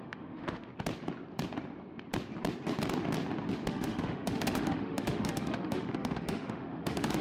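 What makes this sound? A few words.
fireworks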